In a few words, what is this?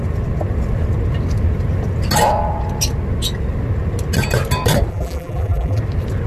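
handling clicks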